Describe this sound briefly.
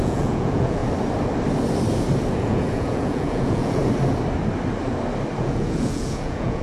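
Tokyo Metro 7000 series subway train departing.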